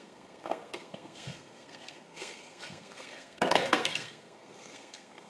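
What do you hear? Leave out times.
Two dogs scuffling in play on a rug and tile floor: scattered knocks and rustling.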